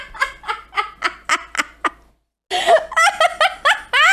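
A woman laughing hard: a quick run of breathy laughs, about four a second, that dies away. After a short gap come higher-pitched, squealing laughs.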